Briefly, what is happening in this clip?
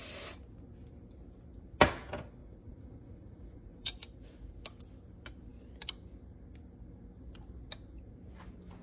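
Kitchen drink-making sounds.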